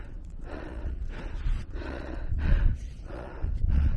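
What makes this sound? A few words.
breathing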